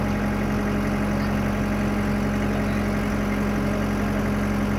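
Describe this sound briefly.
ACE ACT 60 tracked combine harvester's diesel engine running steadily as the machine drives slowly.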